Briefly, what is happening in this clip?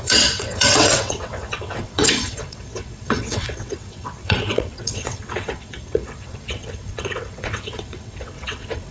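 A person chewing ramen noodles and seafood close to the microphone, with steady soft wet clicks of chewing.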